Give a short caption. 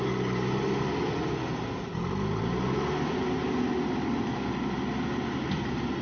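JCB backhoe loader's diesel engine working under load as the front bucket pushes soil, running steadily.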